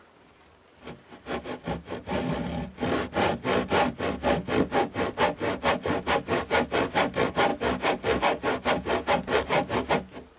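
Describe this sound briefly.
Handsaw cutting a shallow kerf across a squared timber beam, down to about half an inch deep.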